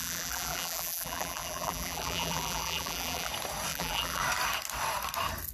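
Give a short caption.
Brass OO-gauge GWR 8750 pannier tank model locomotive running on track: the steady whirr of its electric motor and gear train.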